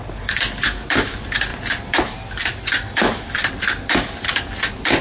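Stinger Compact repeating pistol crossbow fired rapidly. A sharp snap comes about once a second, and lighter clacks between the snaps are the spring-loaded cocking rod being pushed back and returning.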